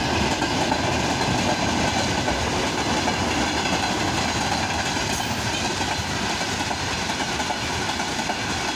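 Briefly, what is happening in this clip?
Freight train of open gondola wagons rolling past, with the steady noise of wagon wheels running on the rails.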